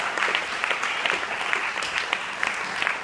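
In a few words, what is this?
applause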